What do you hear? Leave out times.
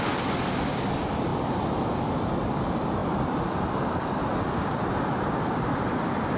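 Ocean water washing steadily, deep and even.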